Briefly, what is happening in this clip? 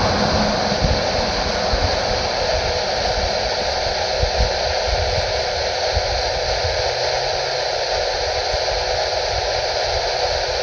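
Radio receiver giving out a steady hiss of static with a faint hum underneath.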